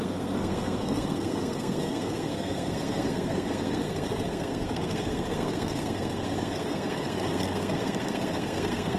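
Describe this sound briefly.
Single-cylinder diesel engines of two-wheel walking tractors running steadily under load as they haul trailers of rice sacks through mud. A constant engine drone.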